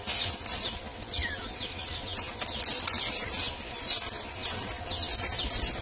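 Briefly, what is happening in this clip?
Songbird nestlings begging in the nest.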